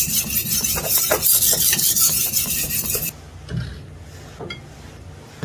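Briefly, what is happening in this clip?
A Henckels kitchen knife blade rubbed back and forth by hand across a wet whetstone, a gritty scraping hiss in three long spells, as the edge is hand-sharpened.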